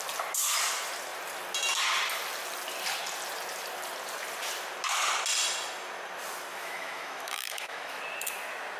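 Metal fork and tongs stirring and lifting saucy spaghetti in a nonstick frying pan: a handful of short scrapes and clinks of the utensils against the pan, with quieter gaps between.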